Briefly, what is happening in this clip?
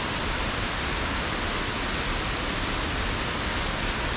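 Steady rushing roar of a nearby waterfall, even and unbroken throughout.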